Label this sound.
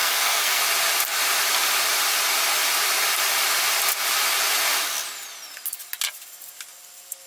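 noise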